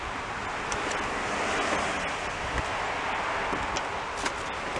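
Wind rushing over the microphone, a steady noise that swells about two seconds in, with a few faint clicks as the jump-starter's cables are handled.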